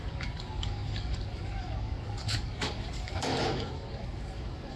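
Tools being handled: two sharp clicks about halfway through, then a short, louder clatter of small hard objects, over a low steady hum.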